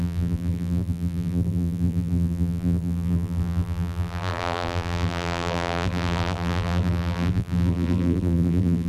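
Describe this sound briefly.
Surf breaking on a sandy beach.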